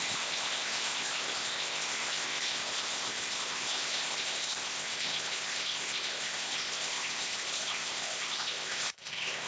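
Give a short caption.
Steady rain falling on wet stone and puddled ground.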